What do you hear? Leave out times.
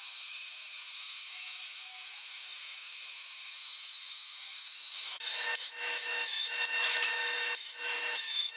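Handheld circular saw cutting steadily through a glued-up wooden panel along a straight edge.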